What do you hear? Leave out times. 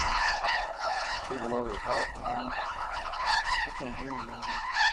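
A large flock of snow geese calling overhead: a dense, unbroken chorus of many overlapping honking calls.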